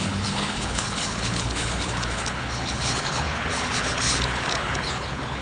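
Dry fallen leaves rustling and crackling faintly under light footsteps, with scattered small ticks.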